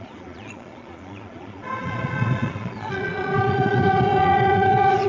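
A warbling siren rises and falls about twice a second. Then an Indian Railways WDG3A diesel locomotive sounds its air horn: a short toot about one and a half seconds in, then a long steady blast of about two and a half seconds, the loudest sound, with a low rumble beneath.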